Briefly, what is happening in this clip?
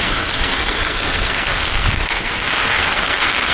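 Bicycle tyres rolling over gravel: a steady crunching hiss with many small scattered clicks of loose stones.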